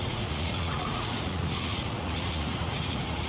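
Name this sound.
insects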